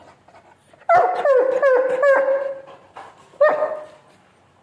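A dog giving a string of four quick, high, falling whining cries about a second in, then one more short cry a little later.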